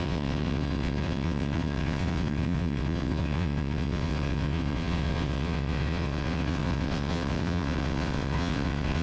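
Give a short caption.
Covered hopper cars of a CN freight train rolling past steadily: a continuous low rumble with the wheels clacking over the rail joints.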